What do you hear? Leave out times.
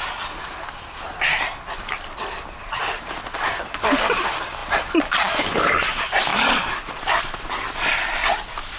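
Newfoundland dog's play sounds.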